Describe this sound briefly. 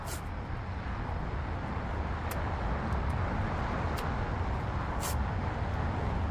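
Masking tape pulled off the roll and pressed along a car's window trim, in about six short rasps, over a steady low background rumble.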